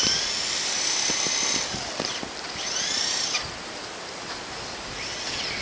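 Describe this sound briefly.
Traxxas Rustler RC truck's brushed electric motor whining as it is throttled on and off, its pitch rising and falling.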